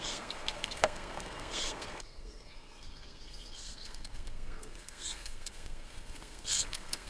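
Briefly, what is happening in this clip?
Rural field ambience: repeated short high-pitched chirps with many scattered short clicks and crunches.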